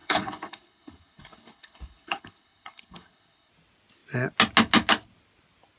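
Wood chisel being tapped with a mallet into pine: a quick run of about five small, sharp taps about four seconds in, after a few faint clicks of tool handling.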